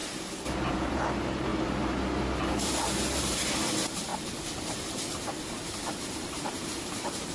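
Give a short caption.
Metal shaper running steadily, its HSS tool planing module 1.5 rack teeth into a steel drill-press quill sleeve.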